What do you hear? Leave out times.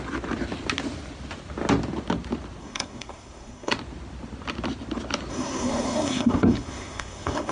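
Bootlaces being threaded by hand through the metal eyelets of a leather boot.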